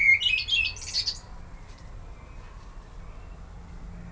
rue de la fontaine billenois, DIJON
birds early in the morning